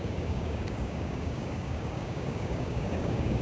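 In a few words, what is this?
ocean surf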